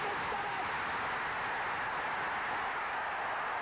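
Large stadium crowd cheering loudly and steadily as a goal goes in, heard through an old television broadcast soundtrack.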